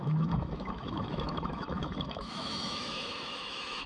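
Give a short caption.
Scuba diver breathing underwater through a regulator.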